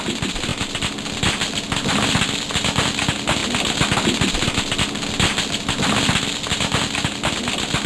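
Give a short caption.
Chorus of thousands of snapping shrimp: a dense, steady crackle of countless sharp snaps. Each snap is the collapse of a cavitation bubble shot from a shrimp's oversized snapper claw.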